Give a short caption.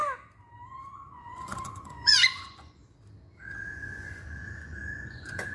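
Masked laughingthrush (poksay Hongkong) singing a varied run of loud whistled phrases.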